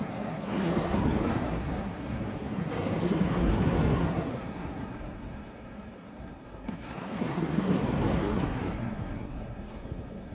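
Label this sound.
surf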